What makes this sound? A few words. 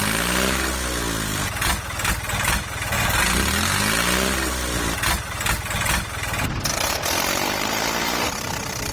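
toy tractor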